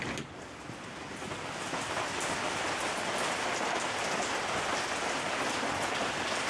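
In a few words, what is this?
rain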